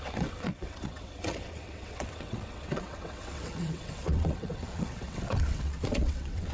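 Car engine idling with a steady low hum while a rear door is opened: sharp clicks of the door handle and latch, then heavy thumps about four and five and a half seconds in as a person climbs in and the door is shut.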